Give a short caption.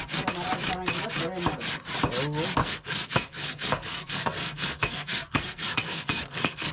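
A handsaw cutting through a cow horn clamped in a vise, in quick, even back-and-forth rasping strokes.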